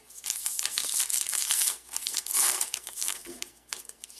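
Wrapper of a 2020 Topps Archives baseball card pack crinkling and tearing as the pack is opened, in two loud stretches of rustle that die down near the end.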